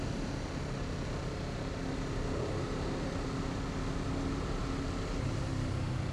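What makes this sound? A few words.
motorcycle engine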